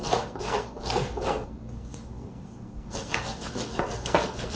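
Fingers rubbing dried masking fluid off an acrylic painting on canvas: quick, repeated scuffing strokes, about three a second, with a short pause in the middle.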